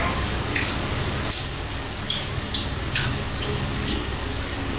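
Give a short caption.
Chicken and chilies simmering in a wok over a small gas flame.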